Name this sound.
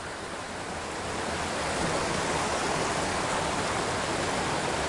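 stream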